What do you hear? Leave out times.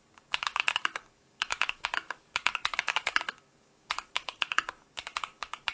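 Typing on a custom-built Keychron Q1 aluminium mechanical keyboard with lubed Akko Purple Lavender switches over a PE foam layer: rapid keystrokes in word-length bursts with brief pauses between.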